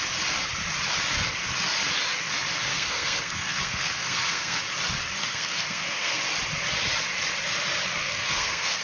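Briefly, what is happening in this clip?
Angle grinder with a sanding disc sanding a knotty wood blank as it spins on a wood lathe: a steady hissing rush of abrasive on wood over the motors' run.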